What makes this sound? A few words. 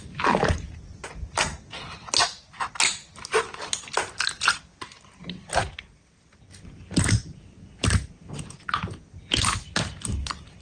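slime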